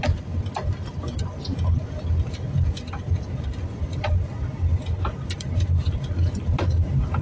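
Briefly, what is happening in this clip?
Car driving slowly, heard from inside the cabin.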